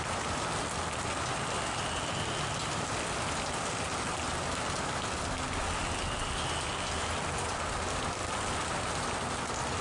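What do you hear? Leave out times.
Steady rain falling, with scattered sharp raindrop ticks.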